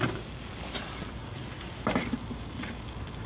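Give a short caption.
Corned beef hash frying in a steel pan on a wood stove: a knife scrapes and clicks as the diced corned beef goes off the cutting board into the pan.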